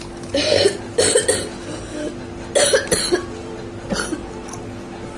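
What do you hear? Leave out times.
A person coughing in short fits.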